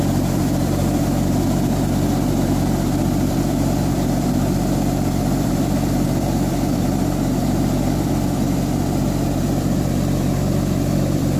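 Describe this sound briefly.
Engine of a ride-on boom sprayer running at a steady speed while it sprays, a constant low hum that grows slightly fainter as the machine moves away.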